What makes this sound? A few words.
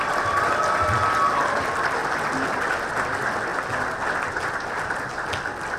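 applause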